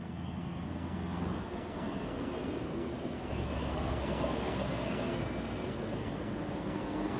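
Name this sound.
truck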